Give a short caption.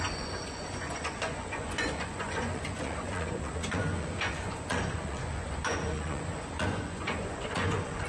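Automatic glass bottle rinser running.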